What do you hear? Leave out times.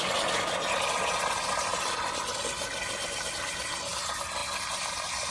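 Float valve refilling a rusty iron toilet cistern after a flush: water hisses through the valve and splashes into the tank.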